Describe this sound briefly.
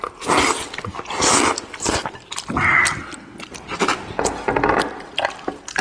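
Close-miked eating sounds: biting and chewing of flatbread and noodles, in irregular short bursts.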